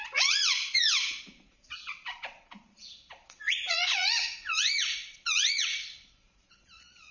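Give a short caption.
Indian ringneck parakeet giving loud, high calls in three bursts, each note rising and falling in pitch.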